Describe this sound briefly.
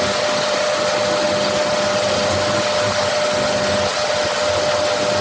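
Steady mechanical hum: an even hiss with a constant mid-pitched tone and a fainter low hum, unchanging throughout.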